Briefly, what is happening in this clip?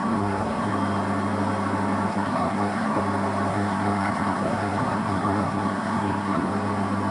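Bosch Home Professional WAY32742 front-loading washing machine running on its Easy-care program, the drum turning with water and laundry inside. A steady hum with a constant low tone, even throughout.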